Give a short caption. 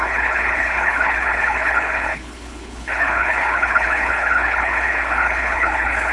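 VARA HF modem data signal over an HF radio during a Winlink connection: a dense, hissy band of warbling tones filling the voice passband.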